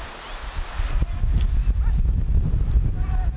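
Wind buffeting the microphone, with faint distant shouts from the pitch. Near the end a referee's whistle starts a steady, shrill blast.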